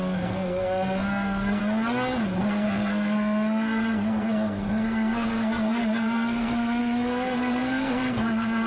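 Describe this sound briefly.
Renault Clio R3 rally car's engine at full effort, heard from inside the cockpit and held high in the revs.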